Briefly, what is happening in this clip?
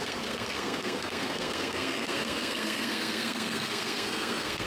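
HO scale model diesel switcher and tank car rolling along the track, the wheels clicking and rattling over the rails with a motor hum underneath.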